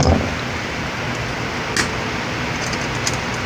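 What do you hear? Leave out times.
Sparse clicks and taps from handling a floppy drive's stamped sheet-metal chassis with pliers.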